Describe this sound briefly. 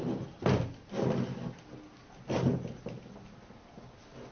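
Brass candlestick telephone being lifted, turned and set back on a tabletop: a series of scrapes and knocks of its base against the table.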